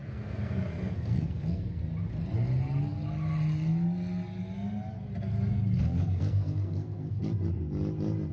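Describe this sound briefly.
Car engines revving and accelerating, their pitch climbing and dropping again and again, as a car drives past close by.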